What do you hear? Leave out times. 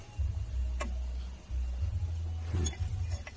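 Scattered light metal clicks and a short scrape, from fitting a drum-brake shoe's hold-down pin and spring cup by hand, over a steady low rumble.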